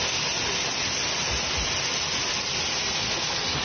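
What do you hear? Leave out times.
Torrential rain hitting a car's roof and windshield, heard inside the cabin over tyre and road noise on a waterlogged highway: a steady, dense hiss.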